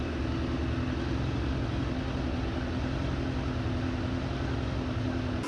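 Suzuki GSF600 Bandit's inline-four engine idling steadily while propane is played around the carburettor intake boots to find a vacuum leak, which the owner suspects at the boots. The sound drops abruptly near the end.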